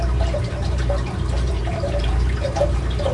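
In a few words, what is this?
water drip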